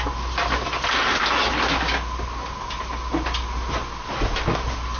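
Light kitchen handling noises: soft rustling and clatter of containers and food being moved about on the counter, mostly in the first two seconds, then a few faint knocks. A low steady hum runs underneath.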